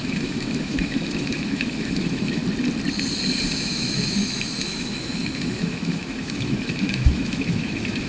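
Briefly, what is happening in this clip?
Underwater sound on a dive.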